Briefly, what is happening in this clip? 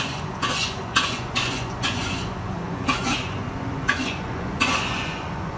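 A metal ladle clanks and scrapes against metal cookware as fried rice is scooped out and portioned, about nine sharp strikes and scrapes in irregular succession.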